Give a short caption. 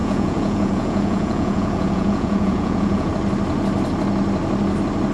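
Caterpillar C13 ACERT diesel engine of a 2009 NABI 416.15 transit bus running steadily under way.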